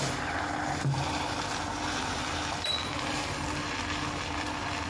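Beaten egg setting in oil in a non-stick frying pan: a faint, even sizzle with a steady low hum underneath, and a few light clicks.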